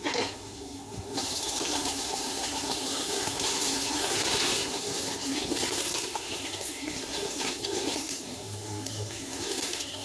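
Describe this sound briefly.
Thick tomato-and-pepper sauce with fish, cooked in red palm oil, bubbling in a pot as it is stirred with a wooden spatula, with a few sharp knocks of the spatula against the pot.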